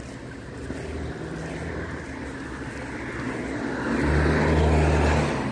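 A motor vehicle driving past: a low engine hum and tyre noise build up, peak about four and a half seconds in, then fade.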